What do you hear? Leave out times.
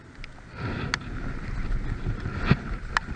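Rustling and wind noise on a chest-mounted camera as its wearer moves and turns.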